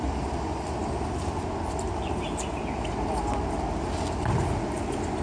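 A futsal ball kicked once, a sharp thud about four seconds in, with a softer knock near the end, over steady background noise.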